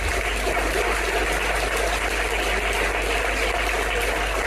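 Steady, loud rushing noise with a low hum underneath, like running water or a hissing sound system, with no speech over it.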